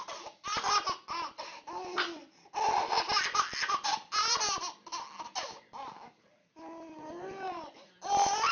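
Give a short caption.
A baby laughing in repeated high-pitched bouts.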